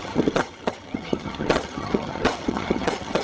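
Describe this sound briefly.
Professional display fireworks going off.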